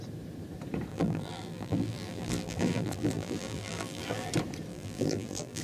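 Handling sounds of ultralight spinning tackle in a small boat: a spinning reel being wound on the retrieve, with scattered light knocks and clicks.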